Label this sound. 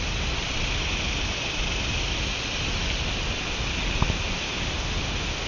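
ambient noise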